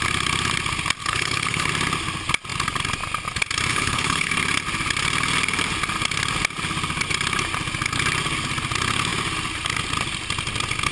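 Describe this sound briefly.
Engine of an early vintage motorcycle running at low speed, heard from on board, its note rising and falling a little with the throttle.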